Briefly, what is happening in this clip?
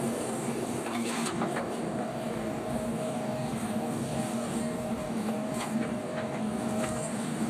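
JCB 3DX backhoe loader's diesel engine and hydraulics running steadily as the backhoe arm digs, heard from inside the operator's cab, with a steady whine over the engine hum. A few sharp knocks come through at scattered moments.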